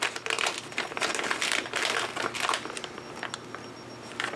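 Crinkly plastic packaging wrapper being pulled and torn open by hand: dense crackling and rustling for the first three seconds or so, then quieter, with a few more crackles near the end.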